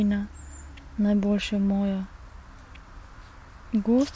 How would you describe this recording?
opraskane dlani, trenutki brezskrbnega, sladkega veselja, v tišini znotraj, v hrupu korakov mestnega vrveža, kje si danes, tišina? najboljša moja, gosto se sipaš nad praprotjo visokega poletja